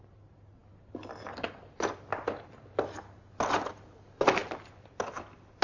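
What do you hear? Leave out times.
Footsteps on rubble.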